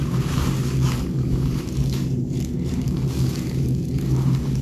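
Plastic bubble wrap crinkling and rustling as it is unwrapped by hands in nitrile gloves, with a faint steady low hum underneath.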